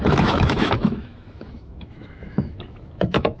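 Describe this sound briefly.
Handling noise on a plastic kayak.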